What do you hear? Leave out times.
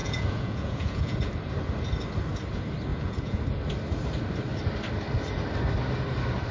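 A steady low rumble with a faint hiss and scattered light ticks over it, unchanging throughout.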